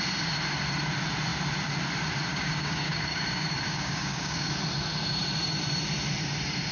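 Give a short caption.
Twin General Electric J85 turbojets of a Marine F-5N fighter running at idle on the ramp: a steady jet rumble with a constant high whine.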